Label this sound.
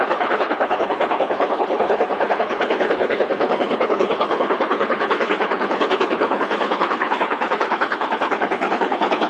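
steam locomotive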